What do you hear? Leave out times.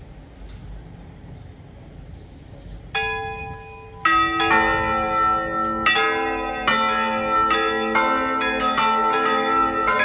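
Four swinging church bells in an open steel frame.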